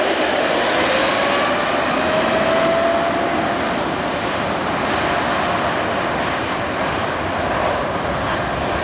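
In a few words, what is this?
jet engine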